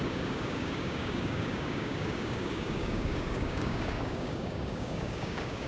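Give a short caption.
Steady rush of water pouring through a large dam spillway.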